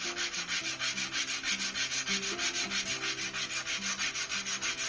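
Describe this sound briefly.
Wooden marking gauge face being sanded flat on 220-grit sandpaper laid on a stone slab.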